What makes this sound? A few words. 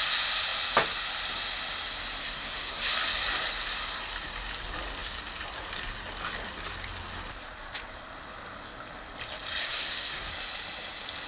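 sizzling curry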